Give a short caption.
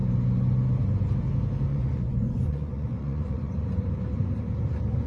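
Heavy vehicle's engine running as it creeps along in slow traffic, heard from on board: a steady low drone that swells a few times.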